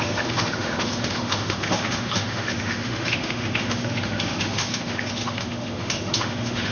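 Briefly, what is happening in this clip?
Eggs frying in hot oil in a stainless-steel wok.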